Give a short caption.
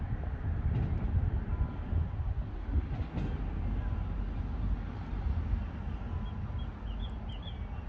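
Wind buffeting the microphone in uneven gusts over the steady rush of a fast, swollen, choppy river.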